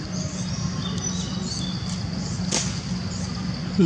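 A steady insect drone with scattered small bird chirps. About two and a half seconds in there is one brief sharp sound, and near the end a person's voice begins.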